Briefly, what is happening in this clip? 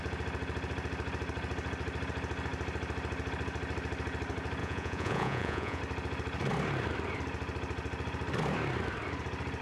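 KTM 640 Adventure's single-cylinder LC4 engine idling through its stock Supertrapp silencer.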